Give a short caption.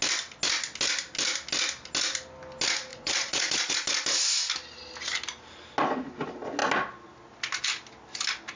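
Short-stroked KWA ATP gas blowback airsoft pistol firing.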